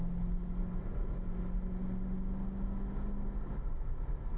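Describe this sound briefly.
2015 Corvette Z06's supercharged V8 heard from inside the cabin, pulling in third gear at mid revs while lapping a road course.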